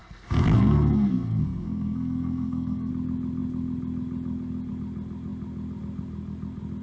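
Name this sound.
car exhaust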